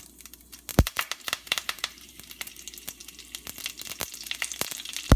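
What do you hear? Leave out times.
Mustard seeds popping and spluttering in hot oil in a stainless steel pot, with fresh curry leaves crackling as they fry. Irregular sharp pops.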